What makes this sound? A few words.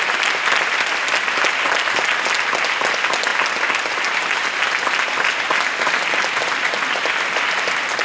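applause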